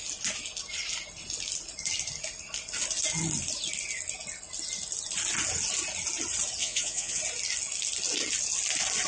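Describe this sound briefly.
Water from a garden hose spraying and splashing onto a wet concrete floor: a soft, steady hiss that swells louder a few times as the jet is moved.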